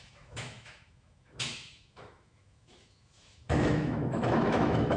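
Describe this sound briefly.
Metal clunks and rattles from a Felder Format sliding-table panel saw's crosscut fence and sliding carriage being handled and adjusted.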